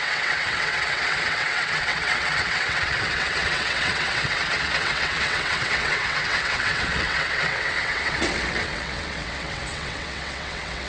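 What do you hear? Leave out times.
Metal lathe running, boring out the weld built up inside the bore of a steel bar cutter part: a steady machine rumble with a cutting hiss.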